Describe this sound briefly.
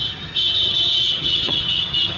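Roadside traffic noise.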